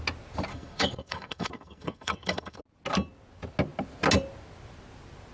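Plastic spare-tire hold-down retainer being spun off its threaded rod by hand and lifted off: a run of small clicks and rattles, with a louder knock about half a second in and another near the end.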